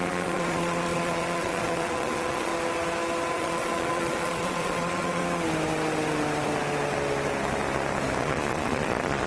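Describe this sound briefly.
The O.S. .40 model glow engine of an RC Calmato Sport 40 plane running at high revs in flight, heard from a camera on the plane with a hiss of rushing air.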